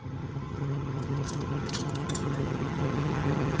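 A low rumble grows steadily louder, with a few faint light clicks, the last just before the end as an egg is cracked into a nonstick skillet.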